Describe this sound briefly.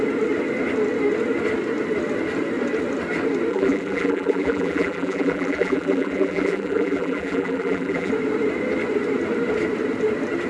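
Rostock delta 3D printer running, a steady mechanical hum and whir of its stepper motors and fans as the effector moves over the print.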